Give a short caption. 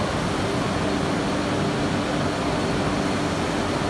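SOPH MSK2513A CNC nesting router running, a steady mechanical hum with a few short, sharp clicks now and then.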